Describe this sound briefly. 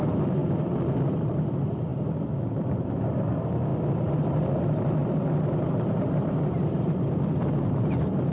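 Steady, loud rumble of a car driving at speed on the open road, heard from inside the cabin: engine, tyre and wind noise blended together.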